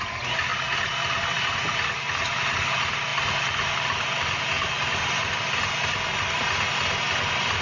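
Stand mixer running steadily at speed, its wire whisk attachment whipping cream in a steel bowl.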